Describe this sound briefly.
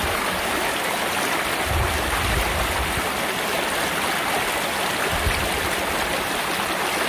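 Small rocky mountain creek rushing and burbling over stones in a steady flow, with a few brief low rumbles.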